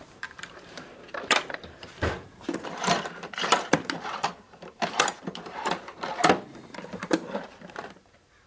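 Irregular clattering and clicking of small hard objects being handled and rummaged through, busiest from about one and a half seconds in until about eight seconds in.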